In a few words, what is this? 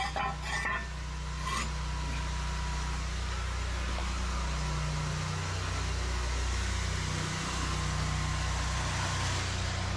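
drain grate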